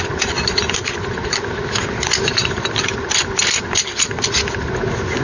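Irregular light clicks and ticks from handling an inline air pressure regulator: its steel mounting bracket and knurled plastic retaining ring being shifted and turned in the hand.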